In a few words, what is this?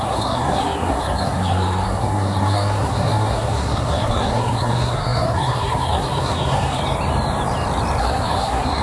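jet aircraft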